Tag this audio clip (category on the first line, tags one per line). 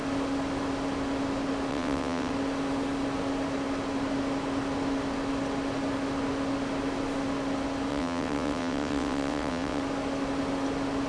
Sound effects > Objects / House appliances
220v
50hz-electrisity
Cardioid
Dehumidifier
ECM-999
ECM999
Finether
FR-AV2
home-appliance
indoors
NT5
OLS12-009-1
Omni
Rode
Superlux
Tascam
ventilation